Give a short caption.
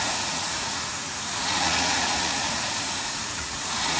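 Air-resistance rowing machine's flywheel fan whooshing with each stroke.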